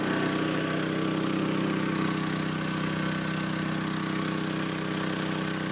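Portable generator engine chugging along steadily under load from the RV's furnace, a constant even hum at an unchanging speed.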